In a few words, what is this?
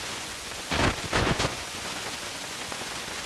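electrical hum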